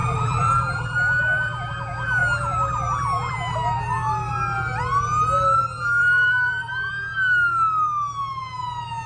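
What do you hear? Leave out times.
Sirens of emergency vehicles driving past in procession.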